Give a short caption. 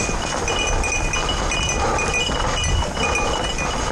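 Fat bike riding over a trail of dry fallen leaves.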